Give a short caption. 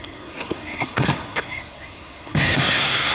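Footsteps on an asphalt court.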